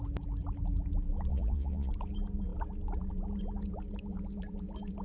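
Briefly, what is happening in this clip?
Liquid bubbling and popping in a fog-covered pot, many small bubbles in quick succession.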